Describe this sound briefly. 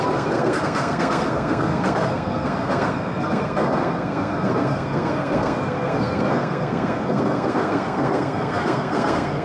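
Ride noise inside a moving commuter train: wheels running on the rails with irregular clicks from the track.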